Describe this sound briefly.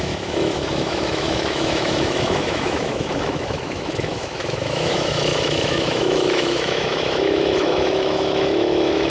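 Small motorcycle engine running as it rides along, its note rising and falling with the throttle.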